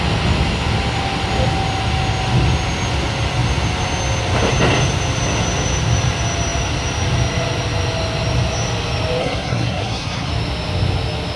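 Running sound of a Keio 7000 series electric train (Hitachi IGBT VVVF inverter) heard inside the car: a steady low rumble of wheels on rail, with a faint high whine that slowly falls in pitch. A single sharp knock comes about four and a half seconds in.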